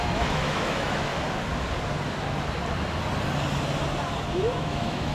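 Steady wash of ocean surf on a beach, with wind on the microphone and faint voices in the background.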